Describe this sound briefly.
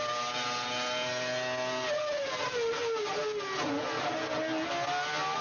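Renault Formula One racing engine running at high revs.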